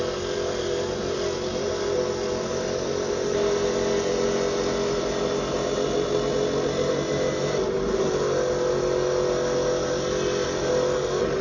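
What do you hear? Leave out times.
Scattered knocks and clatter of parts being handled.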